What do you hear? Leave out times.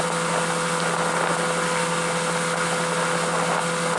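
Mercury 200 outboard motor opening up hard from idle.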